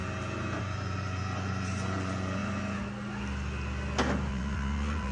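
Rollback tow truck running its bed hydraulics, a steady engine-and-pump drone that shifts lower about three seconds in. A single sharp click sounds a little after four seconds.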